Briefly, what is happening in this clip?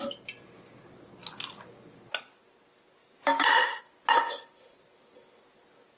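Wooden spoon knocking and scraping inside a metal saucepan while the last mustard seeds and peppercorns are spooned out.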